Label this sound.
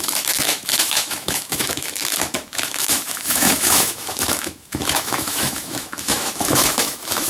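packaging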